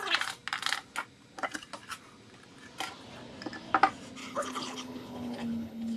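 Ratcheting screwdriver clicking rapidly as a screw is driven near the start, then scattered knocks and clinks as the screwdriver is set down on a wooden workbench and the melamine jig parts are handled. A low steady hum comes in about two-thirds of the way through.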